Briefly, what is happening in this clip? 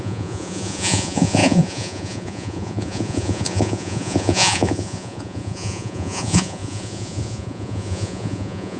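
Handling noise: a few short rustles and light knocks over a steady low hum.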